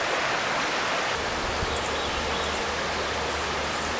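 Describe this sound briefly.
Stream water running over a shallow gravel riffle, a steady rushing hiss, with a few faint high chirps.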